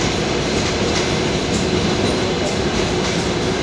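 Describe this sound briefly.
Passenger coaches rolling past, their wheels clacking over the rail joints in a steady run of clicks over a rumble.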